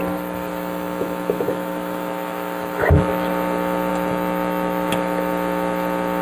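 A steady electrical mains hum under near silence, with a few faint clicks. About three seconds in there is one short knock, the loudest sound, as the faucet's cap nut and parts are handled.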